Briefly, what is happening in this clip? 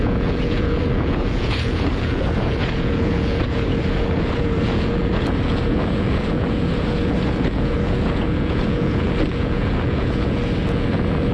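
Small skiff's outboard motor running steadily under way, with wind buffeting the microphone.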